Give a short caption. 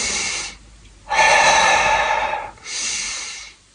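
A man's slow, paced yoga breathing.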